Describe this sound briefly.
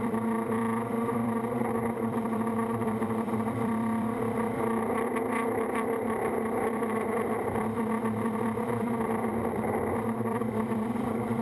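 FPV quadcopter's electric motors and propellers buzzing, heard from the drone's own camera.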